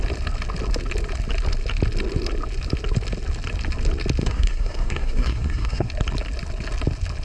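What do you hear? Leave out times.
Underwater sound from a camera held below the surface: a steady wash of water noise with dense fine crackling.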